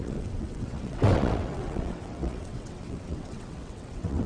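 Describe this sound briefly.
Steady rain with thunder.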